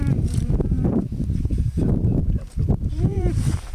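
Wind rumbling and buffeting on the microphone, with rustling and handling noise, broken by a few short vocal sounds from a person that fall in pitch: one just at the start, one about half a second in and one near the end.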